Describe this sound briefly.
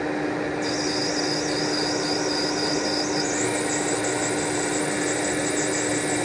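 Metal lathe running steadily with a constant hum while turning a small piston between the chuck and a tailstock live centre.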